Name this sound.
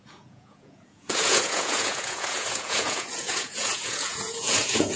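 plastic bag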